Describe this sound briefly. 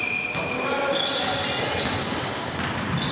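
Basketball being played in an echoing sports hall: shoes squeak repeatedly on the court floor in short high squeals, the ball bounces now and then, and players call out.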